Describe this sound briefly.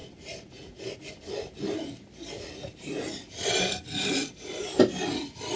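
Water whetstone on a Hapstone T1 sharpener scraping back and forth along a knife blade. It starts faint.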